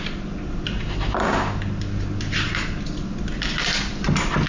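A small tub of cream cheese being worked open by hand, with one short sharp sound about a second in, then scattered light clicks and knocks.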